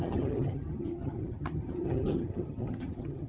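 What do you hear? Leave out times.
Animal calls: a string of short rising-and-falling calls.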